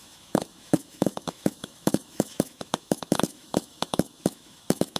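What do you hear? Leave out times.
A fireworks cake firing close by.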